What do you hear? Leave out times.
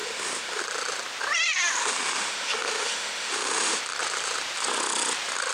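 Domestic tabby cat purring close up, faint and rising and falling in slow pulses with each breath, as it asks to be fed.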